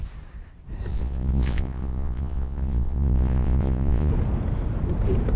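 Wind rumbling on the microphone, getting louder about half a second in, with one short sharp click about a second in: a golf club striking the ball on a pitch shot.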